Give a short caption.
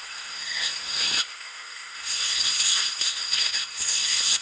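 Turning tool cutting the outside of a spinning willow bowl blank on a wood lathe.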